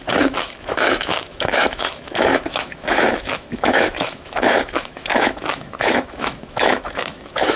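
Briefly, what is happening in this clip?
Crunchy chewing of green onion kimchi (pa-kimchi) stalks.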